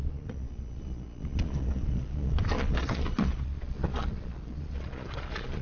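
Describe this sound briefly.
Steady low rumble of wind on the microphone.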